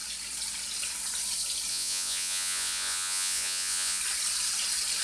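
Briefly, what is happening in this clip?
Beef short ribs sizzling as they brown in a skillet, a steady high hiss, with a couple of faint clicks as pieces are turned over.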